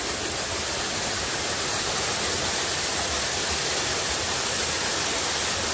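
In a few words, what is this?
waterfall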